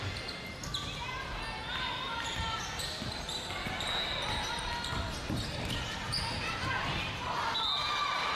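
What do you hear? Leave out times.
A basketball being dribbled and bounced on a wooden gym floor, among players' and spectators' voices echoing through a large hall.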